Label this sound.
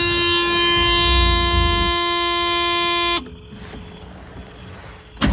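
electric motor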